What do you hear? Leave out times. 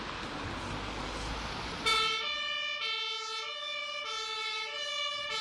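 A rushing noise.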